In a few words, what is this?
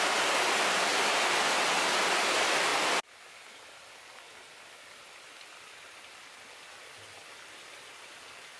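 waterfall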